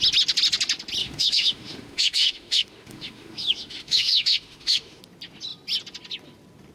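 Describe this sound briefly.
Eurasian tree sparrows chirping again and again, with wing flaps as they land and jostle on a hand full of seed.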